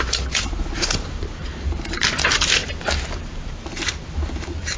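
Glossy paper pages of a cosmetics catalog being turned and handled by hand: a string of short, faint paper rustles and flicks, with a steady low hum underneath.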